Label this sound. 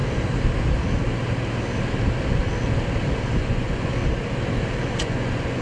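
rumble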